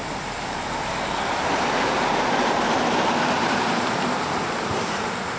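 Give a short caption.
A vehicle passing by.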